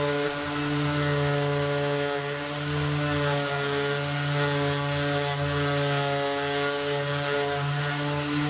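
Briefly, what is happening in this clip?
Makita cordless random orbital sander running steadily with a strong hum, its pad sanding a plywood board.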